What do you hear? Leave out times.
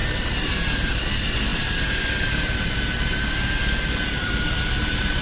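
Electric deep-drop fishing reel's motor whining steadily as it winds in line.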